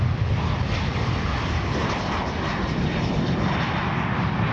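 Boeing P-8 Poseidon's twin CFM56-7B turbofan engines at takeoff power as the aircraft lifts off and climbs, a steady loud jet engine noise.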